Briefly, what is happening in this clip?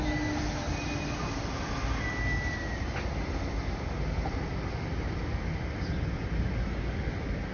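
Amtrak Superliner bilevel passenger cars rolling past on the rails with a steady wheel rumble and sharp clacks over the track.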